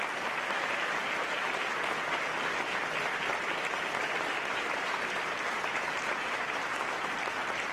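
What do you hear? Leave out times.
Audience applauding.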